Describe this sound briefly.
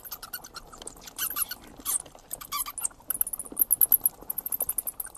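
Bats squeaking and chittering: quick, irregular runs of short, very high-pitched chirps.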